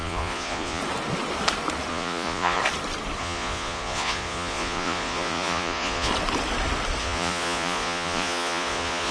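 Steady wash of shallow seawater on a reef flat at low tide, with a few faint, scattered clicks.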